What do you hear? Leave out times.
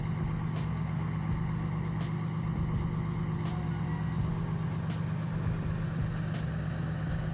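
A passenger train's diesel engine idling at the platform, a steady low drone.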